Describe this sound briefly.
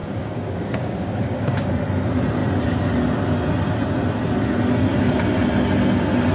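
MDG ICE Fog Q low-fog machine running with liquid CO2 and fog fluid flowing: a steady rushing noise with a faint low hum, growing gradually louder.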